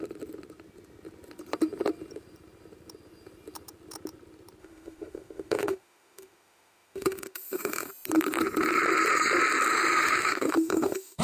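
Scattered light clicks and rattles. Then, after a short silent break, a loud, steady rushing and rattling from about seven and a half seconds in: a rubber-band-powered racer's wheels rolling over concrete, picked up by a camera mounted on the car.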